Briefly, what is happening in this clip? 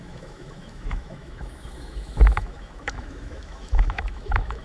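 Scuba regulator breathing heard underwater through a GoPro housing.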